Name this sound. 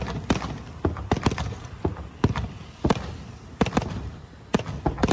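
fireworks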